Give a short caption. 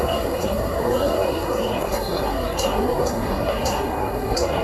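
Songbirds chirping and singing in the trees, many short calls through the whole stretch, over a steady low background hum.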